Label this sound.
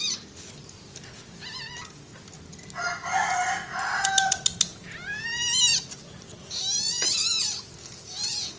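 animal calls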